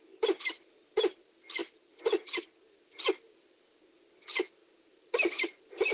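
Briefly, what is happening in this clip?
Peregrine falcon cacking.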